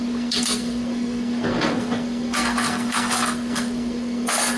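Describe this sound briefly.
Scattered light clicks and taps of a measuring spoon and kitchen utensils being handled and set down on a counter.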